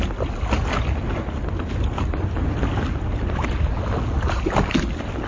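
Wind on the microphone and water around a small wooden boat, with scattered irregular clicks, knocks and drips as a fishing net is hauled in hand over hand over the side.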